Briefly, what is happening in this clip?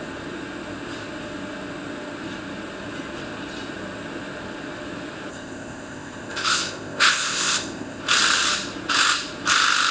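A handheld power tool spinning fasteners in short bursts during an engine teardown.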